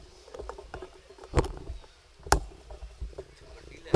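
Microphone handling noise: scattered knocks and thumps over a low rumble, with two louder thumps in the middle.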